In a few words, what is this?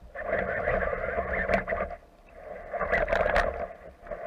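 speargun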